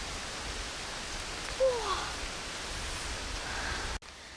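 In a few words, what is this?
outdoor ambience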